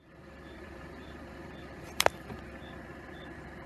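Steady low hum of an idling vehicle, with two sharp clicks in quick succession a little over two seconds in.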